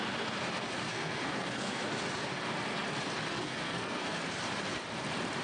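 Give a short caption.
Pouring rain falling steadily in an even hiss.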